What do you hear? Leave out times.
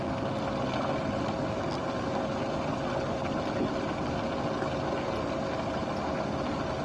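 Electric trolling motor running with a steady hum, over a haze of wind and water noise.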